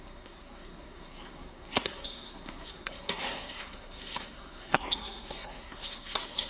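A tennis rally on a hard court: rackets striking the ball and the ball bouncing, as sharp pops, with sneakers squeaking on the court surface in between. The sharpest hits come about one and a half seconds in and about four and a half seconds in.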